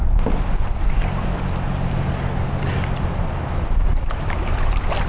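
Wind rumbling on the microphone over open water, with a few sharp splashes near the end as a hooked smallmouth bass thrashes at the surface beside a kayak.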